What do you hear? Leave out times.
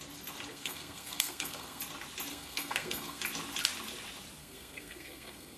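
Potato strips (aloo bhujia) deep-frying in hot oil.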